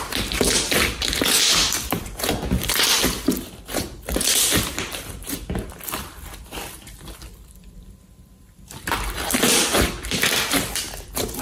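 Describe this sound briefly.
Thick teal slime being stretched, folded and squeezed by hand, giving off dense crackling and popping as air pockets in it burst. It comes in four rounds with quieter pauses between them.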